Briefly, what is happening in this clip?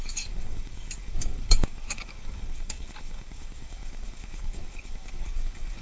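Steel combination wrenches clinking together as a hand rummages in a toolbox.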